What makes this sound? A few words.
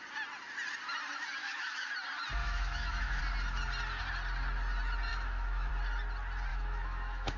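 goose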